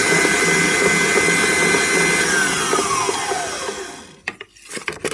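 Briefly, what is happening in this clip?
Electric stand mixer whirring at high speed as its flat beater creams butter, with a steady whine.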